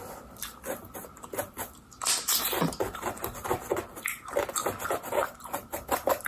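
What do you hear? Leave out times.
Close-miked gum chewing with wet smacking, mixed with the fine scratching of a plastic fine-tooth comb on a mannequin's scalp and hair.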